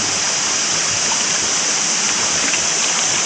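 Steady rushing of running water, like a forest stream, with an even high-pitched hiss over it.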